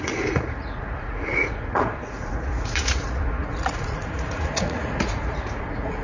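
A few scattered sharp clicks and taps, one much louder about one and a half seconds in, over a low steady rumble.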